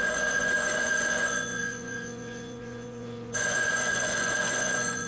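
Telephone bell ringing in a double pattern: one ring that stops about one and a half seconds in, then another that starts just past halfway and lasts about two seconds.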